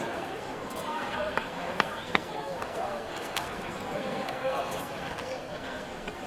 C. Mayor, San Sebastián, Gipuzkoa, Espagne - in front of the cathedral
in front of the cathedral
Captation : ZOOM H6
Gipuzkoa, Euskadi, España, 27 May 2022